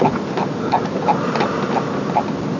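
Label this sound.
clicks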